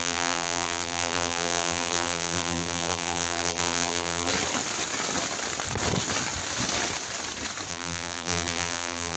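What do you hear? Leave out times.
Heavy downpour drumming on a plastic tarp canopy stretched over an inflatable PVC boat, a loud, steady rush of rain.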